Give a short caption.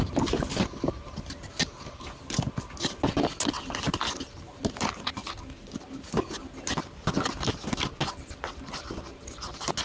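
Miniature dollhouse furniture being handled and set in place inside a cardboard dollhouse: scattered light taps, clicks and knocks at irregular times.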